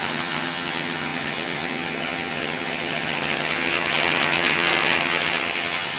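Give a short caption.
Sea surf breaking and washing up a sandy beach.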